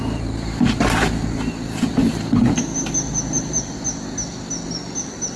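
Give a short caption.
Birds.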